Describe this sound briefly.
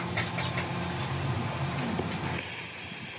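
Gas torch flame hissing steadily as it heats a joint in steel tricycle-frame tubing.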